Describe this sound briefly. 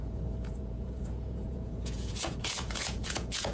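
An oracle card deck being shuffled by hand.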